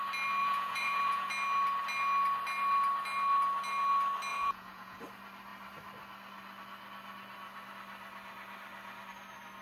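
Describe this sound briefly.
ESU LokSound decoder in an N scale Kato SDP40F playing diesel locomotive sounds through a tiny 11x17 mm speaker.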